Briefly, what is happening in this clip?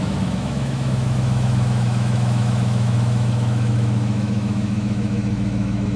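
2003 Ford Mustang Cobra's supercharged 4.6-litre 32-valve V8 cold-starting.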